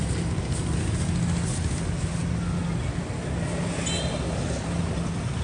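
A motor engine running steadily with a low, even hum, over general street noise.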